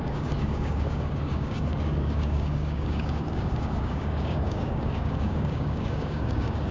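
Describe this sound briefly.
Steady low rumble of highway traffic, with low hums that drift in pitch as vehicles pass.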